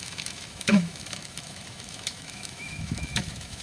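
Pile of dry brush and branches burning, with scattered crackles and snaps from the fire and a louder snap about a second in.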